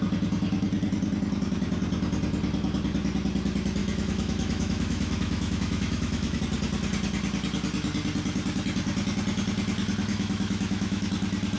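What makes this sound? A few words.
motorcycle engine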